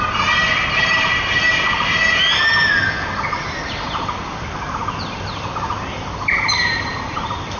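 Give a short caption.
Forest birds calling.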